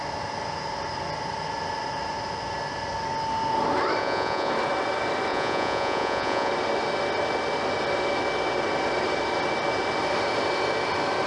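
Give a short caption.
Old R5 metal lathe running with a steady gear whine while taking a boring cut in a kart engine cylinder.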